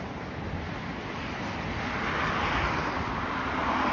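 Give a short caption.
Wind buffeting the microphone with a steady low rumble.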